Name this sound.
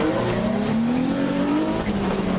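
car engine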